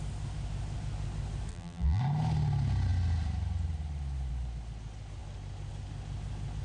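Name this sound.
car engine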